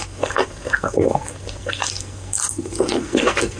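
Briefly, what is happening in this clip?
Close-miked eating: a person biting and chewing crisp food, a dense stream of sharp crunchy crackles.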